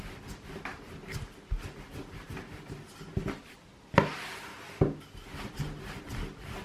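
Wooden rolling pin rolling pasta dough on a floured wooden table: rubbing strokes with repeated knocks of wood on wood. A louder thump about halfway through, as the sheet of dough is lifted and put back down.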